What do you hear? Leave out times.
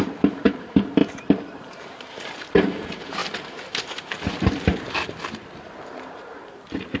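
Fireworks going off.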